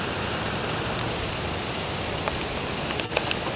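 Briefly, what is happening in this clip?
Steady, even outdoor hiss with a few faint clicks.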